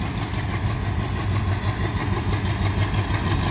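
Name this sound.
diesel locomotive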